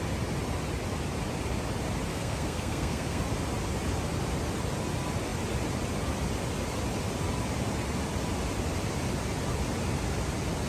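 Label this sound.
noise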